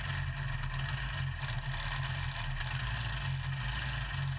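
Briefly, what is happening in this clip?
Engines of small race cars idling in an indoor hall.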